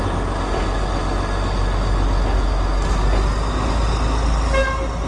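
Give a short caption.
S8 diesel multiple unit passing close by at low speed, its power car's diesel engine running loud and steady.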